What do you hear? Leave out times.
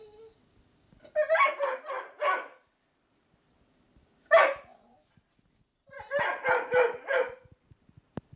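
Dog play-barking over a stuffed toy.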